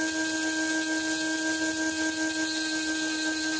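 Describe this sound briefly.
High-speed rotary handpiece spinning a small burr against a stainless steel pistol barrel, a steady whine, as it removes the background metal around engraved scrollwork.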